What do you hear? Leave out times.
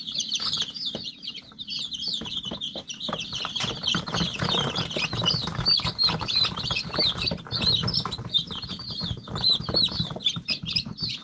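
A brood of five-day-old chicks peeping continuously, many high chirps overlapping.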